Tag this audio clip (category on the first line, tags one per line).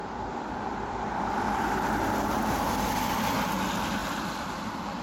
Soundscapes > Urban
Drive-by
field-recording
Car